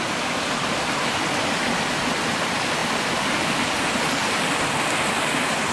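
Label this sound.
running water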